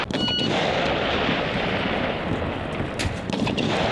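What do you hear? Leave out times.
Rifle fire on a shooting range: many sharp shots at irregular intervals over a steady rushing noise.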